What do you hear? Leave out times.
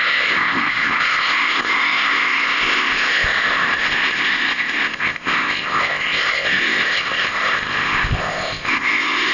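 A 450 cc four-stroke single-cylinder dirt-bike engine on a snow bike, revving hard under race load, its pitch climbing and dropping again and again through gear changes and turns. A steady rushing noise runs underneath.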